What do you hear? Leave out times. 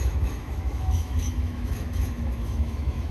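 Sydney Light Rail Alstom Citadis X05 tram passing close by: a steady low rumble with scattered sharp clicks and clacks from the wheels on the street track.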